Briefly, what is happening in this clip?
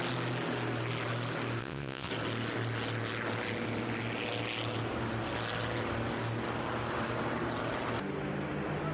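Piston engines of aerobatic propeller planes giving a steady drone as the formation flies its display.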